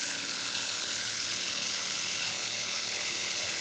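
Small electric air compressors (a nebulizer compressor, a 12 V car tyre inflator and a vacuum-sealer pump) running together as they inflate party balloons, giving a steady, even whir.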